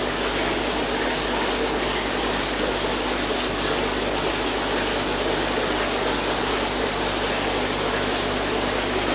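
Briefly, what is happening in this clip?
Aquarium filtration running: a steady rush of moving water with an even low pump hum beneath it.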